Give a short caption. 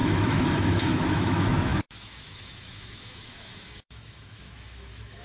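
Raw-mango chutney cooking in a steel pot, stirred with a metal spoon: a steady sizzling, cooking noise with scrapes and occasional sharp clinks of the spoon against the pot.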